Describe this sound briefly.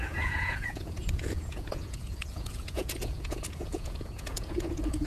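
Instant noodles being slurped and chewed, a run of small wet clicks.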